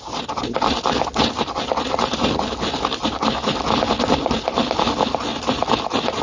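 A knife spine scraped again and again down a ferrocerium fire-starter rod, throwing sparks onto a pile of wood shavings to catch a fire. It is a fast, unbroken run of rasping strikes that starts just after the beginning and stops just before the end.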